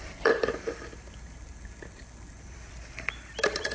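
Handling noise on a hard floor: one sharp knock about half a second in, then a quick cluster of light clicks and rattles near the end.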